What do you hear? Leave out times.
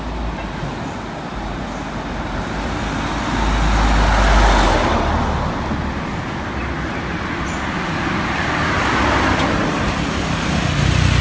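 Street traffic: motor vehicles passing one after another, the noise swelling and fading as each goes by over a low rumble.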